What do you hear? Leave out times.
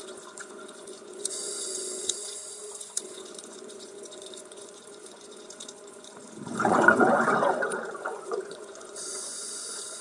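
Scuba diver breathing through a regulator underwater.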